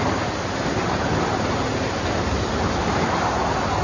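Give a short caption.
Miniature railway class 31 locomotive running along the track, heard from the cab as a steady rumble.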